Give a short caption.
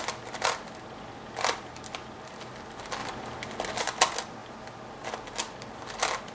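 MF8 Megaminx being turned fast by hand in a speedsolve: irregular plastic clicks and clacks of the faces turning.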